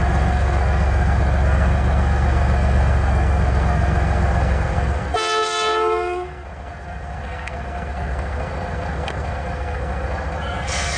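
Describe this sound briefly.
Diesel locomotive idling with a steady low rumble.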